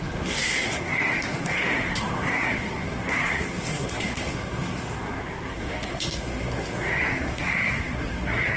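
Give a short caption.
Fingers mixing rice on a plate and soft eating sounds, with small clicks.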